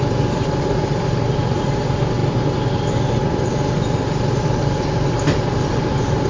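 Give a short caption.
Cabin noise inside a KL6850A2 low-floor midibus.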